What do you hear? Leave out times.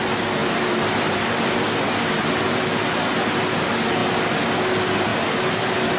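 Walking excavator's engine running steadily, heard from a distance as a constant drone with a faint steady hum under an even hiss.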